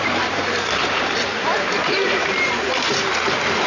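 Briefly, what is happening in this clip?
Ice hockey game sounds at rink level: skates scraping the ice, sticks and puck clicking, and players and the bench calling out without clear words.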